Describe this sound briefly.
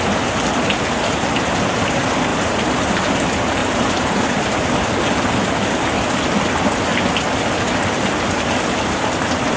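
Heavy rain falling steadily on a roof and the trees around it: a dense, even hiss with scattered sharper drop ticks.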